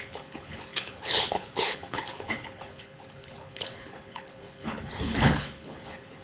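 Close-up chewing and mouth sounds of a man eating chicken biryani by hand: soft wet smacks and small clicks, with a louder, lower chew or swallow about five seconds in.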